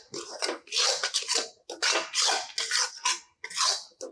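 Metal spatula scraping and stirring thick besan halwa around a metal kadhai, about two scrapes a second, as the flour is roasted in ghee.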